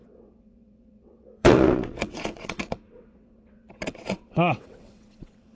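A single shot from a muzzle-braked 6 BRA bolt-action precision rifle about one and a half seconds in: one sharp, loud report that dies away over about a second. A few quick metallic clicks follow as the bolt is cycled.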